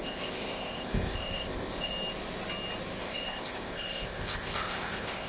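A heavy road machine's reversing alarm beeping evenly over the low rumble of a diesel engine that swells and eases, with shovels scraping and knocking on asphalt.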